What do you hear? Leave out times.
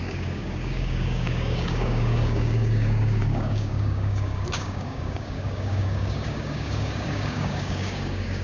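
A motor vehicle's engine running close by.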